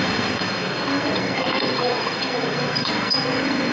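Light metallic clicks and clinks as a thin steel cover plate is fitted by hand into the housing of a VE distributor-type diesel injection pump, a few scattered small taps with two sharper clicks about three seconds in.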